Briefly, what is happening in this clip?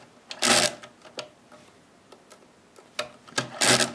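Original Odhner pinwheel mechanical calculator being cranked through repeated subtractions.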